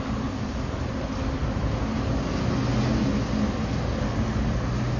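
A city bus driving past on the street, its engine hum over steady traffic noise, swelling to its loudest about halfway through.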